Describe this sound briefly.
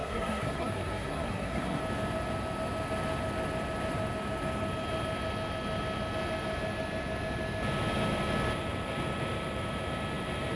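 Helicopter in flight heard from inside the cabin: a steady rotor and engine drone with a constant high whine.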